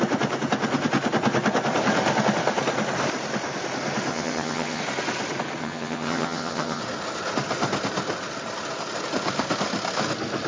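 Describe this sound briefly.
Stone crusher machine running, with a fast, steady rattling knock. The sound changes abruptly a few times.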